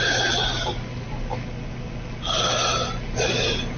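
A man's breathy, wheezing laughter into a headset microphone, in short bursts: one at the start and two more in the second half.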